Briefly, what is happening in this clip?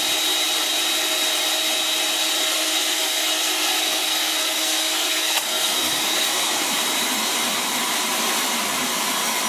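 Homemade turbojet engine built around a Volvo TD04HL-13G turbocharger running steadily: a loud rush of air with a high whine.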